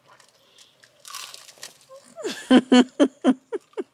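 A child biting and chewing crunchy fried food, with soft crunches, then a short run of quick laughter, the loudest part, in the last second and a half.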